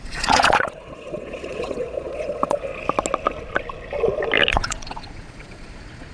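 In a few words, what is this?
pool splash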